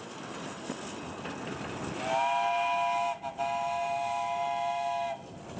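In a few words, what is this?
steam whistle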